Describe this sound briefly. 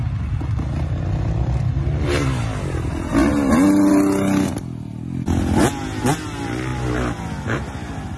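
Motocross dirt bike engines revving up and down as riders jump and corner.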